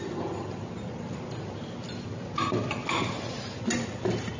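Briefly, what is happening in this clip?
Stainless-steel plates and a serving bowl clinking as rice is eaten by hand.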